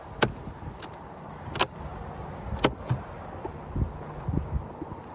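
Wooden beehive box being pried loose and lifted off with a metal hive tool: a series of sharp cracks and clicks as it breaks free, then a couple of duller knocks as it is lifted.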